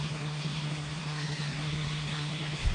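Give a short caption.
N scale model train running along the layout track.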